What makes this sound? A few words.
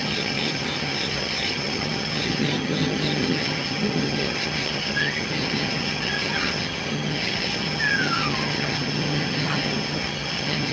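thunder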